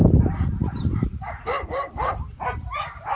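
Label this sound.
dog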